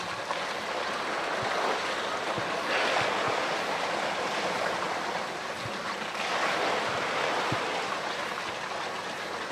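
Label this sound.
running water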